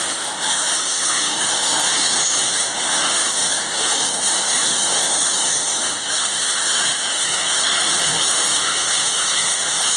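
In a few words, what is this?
shower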